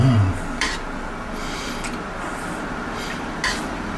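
A small metal spoon stirring thick soup in a stainless steel pot, clinking sharply against the pot twice, about a second in and near the end. A brief low hum at the very start.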